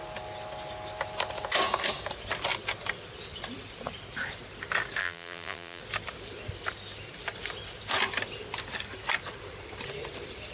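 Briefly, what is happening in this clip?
Sharp mechanical clicks and clunks from a BRG MK 27 portable cassette recorder as its cassette door and controls are worked, about a dozen at irregular intervals.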